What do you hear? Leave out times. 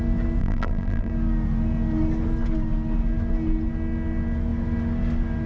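Excavator's diesel engine running steadily, heard from inside the cab while the bucket digs.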